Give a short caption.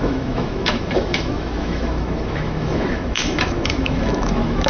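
Small clicks and clinks of glass contact lens vials and a small metal tool being handled.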